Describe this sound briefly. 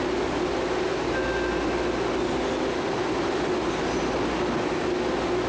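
BART train pulling out of the station.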